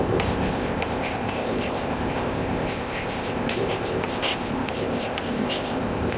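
Chalk tapping and scratching on a chalkboard as words are written, in short irregular clicks over a steady low background hum.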